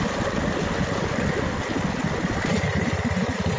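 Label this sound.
lawn mower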